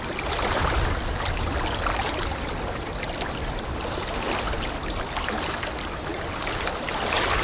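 Water trickling and splashing softly as a wooden paddle pulls through calm lake water beside a wooden rowboat, over a steady low rumble.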